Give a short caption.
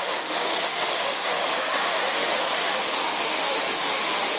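Standard gauge toy trains running on three-rail track: a steady rumble of wheels and motors on the rails.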